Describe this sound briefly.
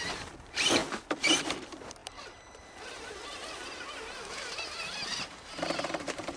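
Axial SCX10 RC rock crawler running in snow, its 21-turn brushed Traxxas motor whining thinly, the pitch wavering up and down with the throttle.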